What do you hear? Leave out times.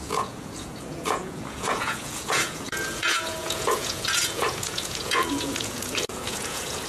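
A knife chopping red onion on a wooden cutting board, irregular sharp knocks.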